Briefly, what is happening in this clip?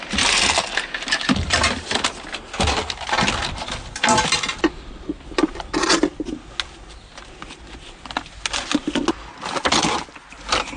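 Repeated irregular knocks, clanks and scrapes of scrap metal being worked by hand.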